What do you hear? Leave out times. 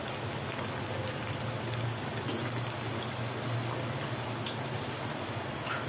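Bitter gourds deep-frying in hot oil in a kadhai: a steady crackling sizzle, with a couple of sharper ticks.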